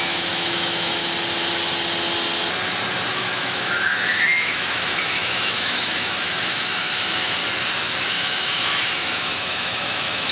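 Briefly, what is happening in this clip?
Machine tool cutting and threading the neck of an aluminium scuba cylinder.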